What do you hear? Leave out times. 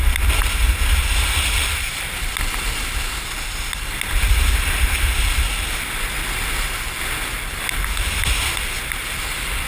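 Wind buffeting a helmet camera's microphone in repeated rumbling surges, over the hiss of a snowboard sliding and carving on packed snow, with scattered sharp clicks.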